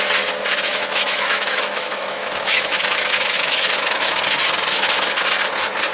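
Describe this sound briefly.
Repeated hand rubbing strokes on a 14-inch steel wheel rim, a continuous irregular scratchy rubbing, over a faint steady hum.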